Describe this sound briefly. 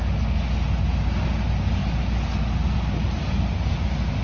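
A steady low rumbling hum.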